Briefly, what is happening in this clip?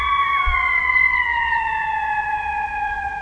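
Coyotes howling in a group.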